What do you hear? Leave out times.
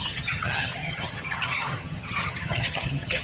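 Close-up sound of a person eating by hand: biting and chewing crunchy food.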